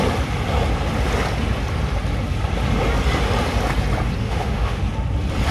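Small waves lapping at a sandy shoreline, with wind rumbling on the microphone.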